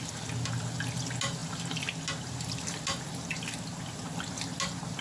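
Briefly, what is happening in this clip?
Dough rounds deep-frying in a small saucepan of hot oil, sizzling steadily.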